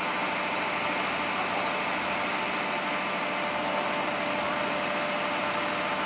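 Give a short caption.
Fire department aerial ladder truck's engine running steadily.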